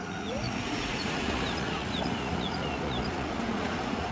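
Steady city street traffic noise as an ambulance drives along the road, with no siren wailing. Faint short high chirps sound over it through the first few seconds.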